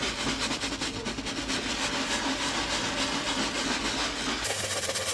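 Hard-bristle scrub brush scrubbing in small circles on wet, textured fiberglass non-skid deck, a steady rapid scratchy rasping, to work embedded metal specks out of the gelcoat with acid rust remover. A little over halfway through, the sound turns brighter and hissier with less low rumble.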